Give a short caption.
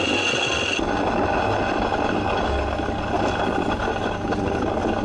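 Electric grain mill with a wooden housing running steadily as it grinds dried tobacco leaves, the motor humming under a dense grinding noise.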